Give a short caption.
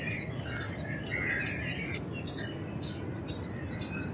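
Indian palm squirrel calling.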